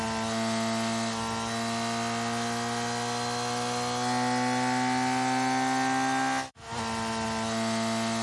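Motorbike engine sound, a steady buzzing drone that slowly rises in pitch as if revving, cut off briefly about six and a half seconds in and then starting again.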